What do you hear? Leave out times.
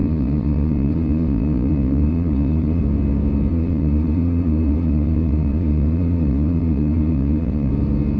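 Cabin noise of an Airbus A320-214 climbing after takeoff: the steady drone of its CFM56-5B turbofan engines and airflow, a low rumble with a couple of steady hums over it.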